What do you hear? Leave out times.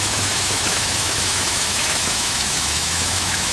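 Bacon sizzling on a flat-top griddle: a steady frying hiss.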